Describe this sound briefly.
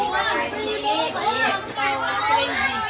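Many schoolchildren chattering and calling out at once, a steady hubbub of overlapping young voices.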